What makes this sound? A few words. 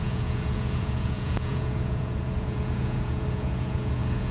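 combine harvester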